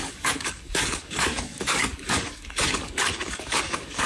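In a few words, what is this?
footsteps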